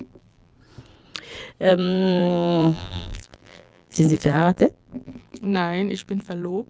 Office of AfricanTide Union, Dortmund - Frauen im Fordergrund....
...Marie talks to Raisa about the importance of International Women’s Day and asks for her experience; Raisa tells what she knows from her native Cameroon where her parents were involved in events for IWD every year...
Dortmund, Germany, 15 February 2018, 12:26